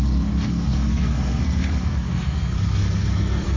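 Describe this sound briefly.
Dune buggy engine running as the buggy drives around a dirt field.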